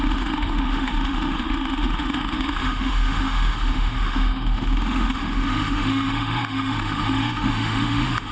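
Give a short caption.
Loud enduro motorcycle engine running on a dirt trail, its revs rising and falling over and over as the throttle is worked.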